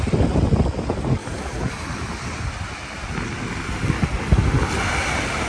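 Sea waves breaking on rocks and washing up a sandy shore, with a hissing wash of surf late on. Wind buffets the microphone in low, gusty rumbles throughout.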